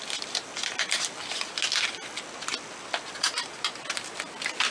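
A soap bar's packaging being opened by hand: irregular sharp crackles and clicks of paper and card being handled.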